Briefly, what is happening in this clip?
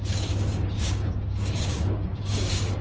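Noodles being slurped.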